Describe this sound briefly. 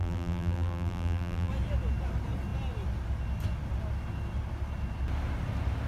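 Diesel engine of a Terex TR 60 rigid dump truck running with a steady low rumble as the truck starts to pull away.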